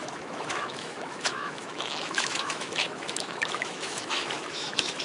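A beaver working on top of its lodge with a load of pond mud and sticks: faint wet crackling and scattered small clicks of twigs and mud, over a soft trickle of water.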